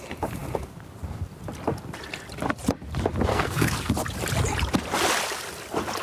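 Water splashing and sloshing as an inflatable PVC boat is heaved onto its side and flipped over in shallow water, with knocks and rubbing from its tubes and floor. A bigger splash comes a little over four and a half seconds in as the boat lands upside-down.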